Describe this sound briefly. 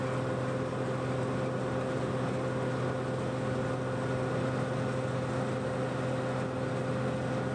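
John Deere 9550 combine running under load as it picks up and threshes swathed rye: its 8.1-litre PowerTech diesel engine and threshing machinery make a steady drone with constant humming tones.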